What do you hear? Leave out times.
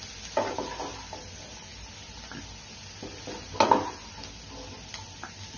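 A spatula scraping and scooping cooked potatoes in a nonstick pan and tipping them into a bowl: a few soft scrapes and knocks.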